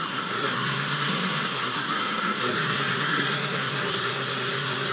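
Six-cylinder engine with coil-pack ignition idling steadily with one cylinder's spark grounded through a test light pierced into its coil boot. The shorted cylinder drops the idle speed, the sign used in a power balance test to find a misfiring cylinder.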